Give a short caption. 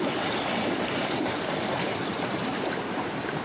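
A shallow stream running and trickling over rocks.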